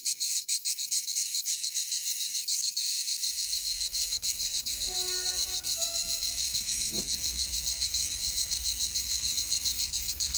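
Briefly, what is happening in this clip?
A steady, fast-pulsing chorus of cicadas.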